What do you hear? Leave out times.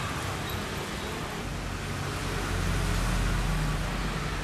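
Road traffic.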